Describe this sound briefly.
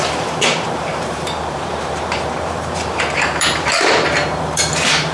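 Hand tools working the starter mounting bolts on a Ford 9N tractor: scattered light metallic clicks and clinks.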